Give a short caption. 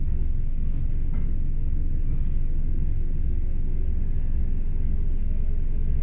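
ER2 electric multiple-unit train running.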